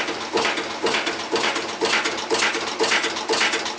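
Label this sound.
cold heading machine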